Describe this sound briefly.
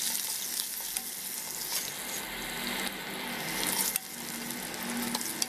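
Oil sizzling and crackling in a kadai as onions, green chillies and curry leaves fry, with a spoon stirring through them.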